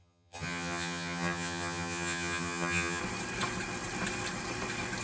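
KitchenAid stand mixer switching on about half a second in and running steadily at speed, its flat beater creaming butter, cream cheese and sugar in the steel bowl: a motor hum and gear whine with scattered light clicks.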